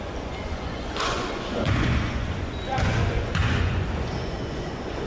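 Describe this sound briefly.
Basketball game in an echoing gym: ball bouncing, sneakers on the hardwood and players shouting.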